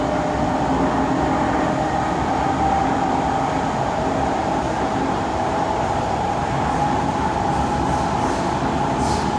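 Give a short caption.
Kawasaki–Nippon Sharyo C151 metro train pulling away slowly in a tunnel, heard from inside the car. The traction motors' whine climbs gradually in pitch in several tones while the running rumble grows louder as speed builds. The uploader calls this a slow pickup.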